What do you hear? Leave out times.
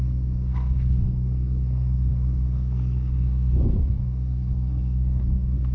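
A low, steady engine drone at a constant speed, with wind buffeting the microphone and a few faint handling clicks.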